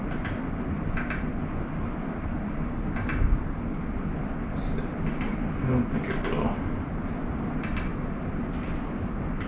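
Irregular short clicks and taps, spaced a second or more apart, from buttons being pressed on a telescope mount's hand controller keypad, over a steady low room hum.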